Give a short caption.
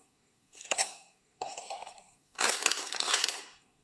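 Small plastic toys handled and clattering against a hard tile floor. A quick run of clicks comes first.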